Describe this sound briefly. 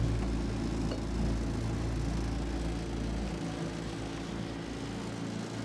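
Boat motor running steadily as the boat travels to a new fishing spot, with a low, even engine hum.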